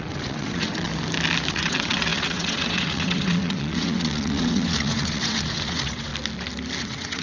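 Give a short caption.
Plastic bag of dry cat food crinkling and rustling close to the microphone, a dense irregular crackle.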